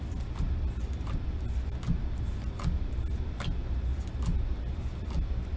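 Light, irregular clicks and ticks, the loudest about three and a half seconds in, over a low steady hum.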